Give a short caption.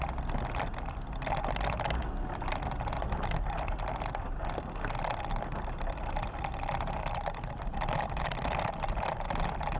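Jeep Wrangler driving over a rough dirt trail: a steady vehicle noise with frequent knocks and rattles throughout.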